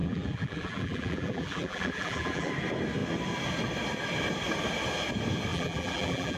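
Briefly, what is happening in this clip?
Freight train of Innofreight RockTainer ORE container wagons rolling past, a steady rumble of steel wheels on rail.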